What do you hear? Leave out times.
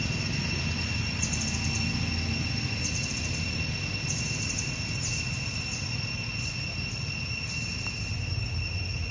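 Outdoor ambience: a steady low rumble under a constant high-pitched drone.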